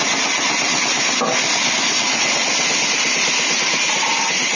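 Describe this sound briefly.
Large sawmill band saw running, its blade cutting through heavy wooden beams with a steady, loud noise.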